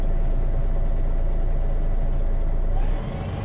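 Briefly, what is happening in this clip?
MAN NG313 articulated bus's D2866 LUH24 straight-six diesel idling steadily, heard from inside the passenger compartment while the bus stands still.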